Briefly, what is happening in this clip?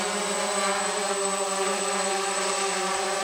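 Small quadcopter drone's motors and propellers whining in flight, the pitch wavering up and down with the throttle.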